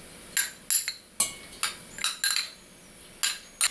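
Steel spoon clinking against a glass bowl and a stainless steel mixer-grinder jar as grated coconut is scooped and tipped in: a dozen or so sharp, irregular clinks.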